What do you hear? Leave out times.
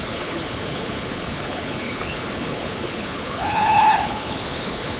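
Small birds chirping on and off over a steady rushing noise.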